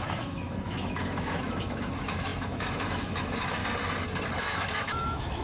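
Excavator engine running steadily, with rattles and knocks from the working machine. A few short, steady beeps start near the end.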